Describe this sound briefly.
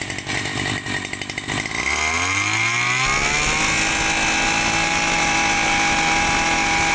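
Robin 27 cc two-stroke brush cutter engine, just pull-started, runs at idle.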